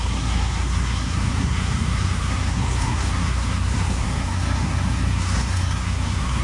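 A small engine running steadily at idle, a low even drone that doesn't change.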